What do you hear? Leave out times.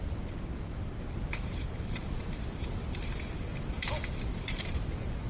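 Polearms clashing against each other and against plate armour: four sharp metallic clacks with a brief ring.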